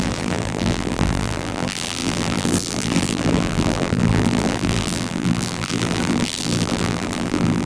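Bare feet shuffling and sliding on tatami mats, with cloth swishing and soft thuds as partners are thrown and roll onto the mats during a Kinomichi throwing demonstration. There are irregular swishes, the loudest at about one and a half, two and a half and six seconds in.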